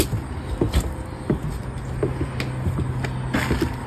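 Footsteps on wooden porch steps and decking: scattered light knocks over a steady low hum.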